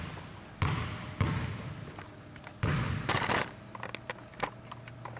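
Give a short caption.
Basketball bouncing on a hardwood gym floor: a run of sharp, irregular bounces, each ringing out in the hall's echo.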